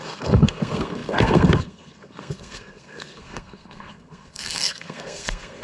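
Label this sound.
fish splashing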